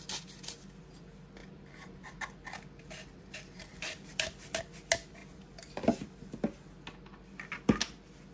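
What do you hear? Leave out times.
Unpacking and assembling a hammer-shaped dice tower.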